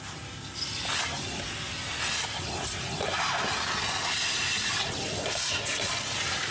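Vintage Nilfisk GA70 vacuum cleaner running, air hissing through a crevice tool drawn along the carpet edge, the suction sound dipping and surging as the nozzle moves. A few sharp knocks of the tool against the skirting board or carpet are scattered through it.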